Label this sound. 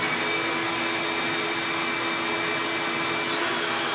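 shop vacuum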